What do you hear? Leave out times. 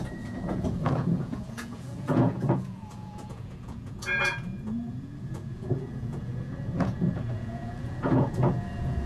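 Siemens Avenio low-floor tram.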